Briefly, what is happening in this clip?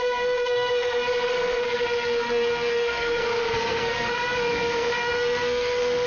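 Strider Flex 250 FPV quadcopter's brushless motors and propellers whining steadily, heard up close from its onboard camera.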